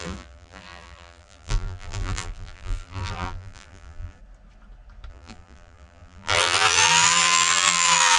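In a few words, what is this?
biscuit joiner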